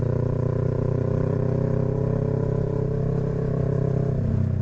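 Yamaha MT-03's parallel-twin engine running steadily at a cruise, heard from the rider's seat; its note changes slightly about four seconds in.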